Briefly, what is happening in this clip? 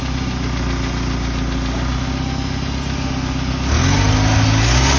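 Combilift C4000 multidirectional forklift's engine running steadily at low revs.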